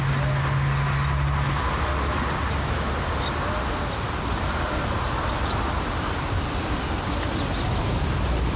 Maybe some sheep and bees
Tascam DR40, built-in mics